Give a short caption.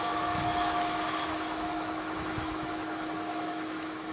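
BRB electric multiple unit train running away into the distance: its rolling noise fades steadily, leaving a steady two-note whine that carries on.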